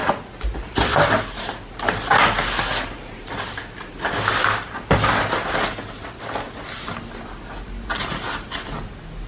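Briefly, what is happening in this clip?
Hands rummaging through craft supplies.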